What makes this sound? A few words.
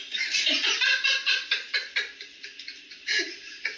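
laughter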